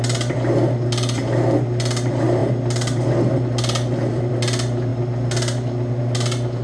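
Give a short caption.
Ammco 7-inch metal shaper running under power, taking a cut with a carbide tool.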